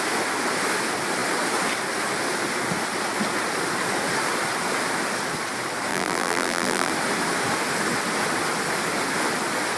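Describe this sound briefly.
Steady rush of flowing water.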